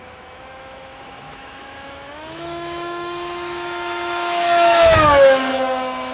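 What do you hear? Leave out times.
Electric motor and propeller of an LR-1 Racing Devil RC racing plane making a fast pass.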